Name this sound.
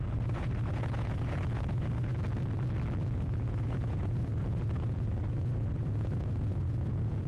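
wind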